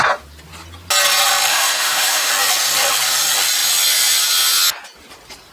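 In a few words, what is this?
angle grinder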